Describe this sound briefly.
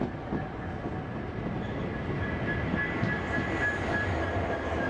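Passenger train coach running on jointed track, with wheels rumbling and clattering.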